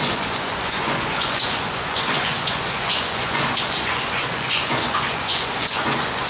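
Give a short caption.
Steady rain falling, a constant hiss dotted with many sharp individual drop hits.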